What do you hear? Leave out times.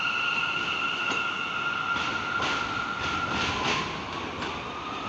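New York City Subway train pulling out of the station and accelerating away. Its electric motors whine at a steady pitch.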